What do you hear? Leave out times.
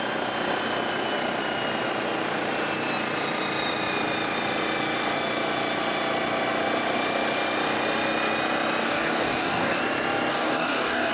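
ATV engine running steadily while riding along a gravel road, its pitch sinking and rising slowly as the speed changes.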